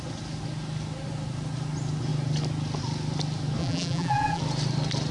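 A young macaque gives one short, high-pitched coo about four and a half seconds in, over a steady low drone, with a few light clicks near the end.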